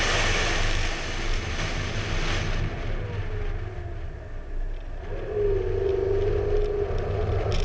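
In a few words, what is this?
car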